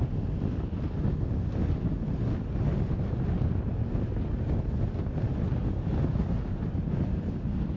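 Steady wind buffeting the microphone of a vehicle moving at road speed, with a low rumble of road and engine noise underneath.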